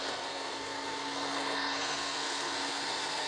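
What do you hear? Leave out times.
Electric hand blender with a chopper bowl attachment switching on sharply and running continuously, a steady motor whine with the blades chopping fresh chilies.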